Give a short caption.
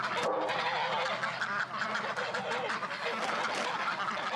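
A flock of domestic ducks quacking loudly and without pause, many calls overlapping: the birds are agitated and clamouring for feed.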